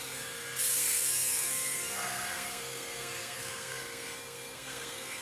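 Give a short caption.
Woodworking machine running with a steady hum, its cutter head biting into a wooden board in several loud bursts of cutting noise.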